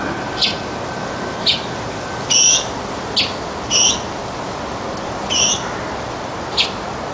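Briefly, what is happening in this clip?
A small songbird calling from a treetop.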